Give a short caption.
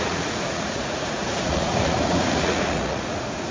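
Ocean surf.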